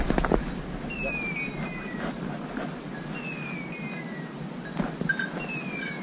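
Beeper collar on a hunting setter sounding its point signal: a short falling whistle tone, repeated at even intervals about every two seconds, three times, the sign that the dog is on point. Twigs and brush crackle underfoot in between.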